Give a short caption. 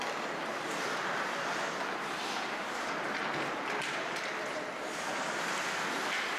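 Ice hockey game in play: a steady scraping hiss of skates on the ice with scattered clicks from sticks and puck.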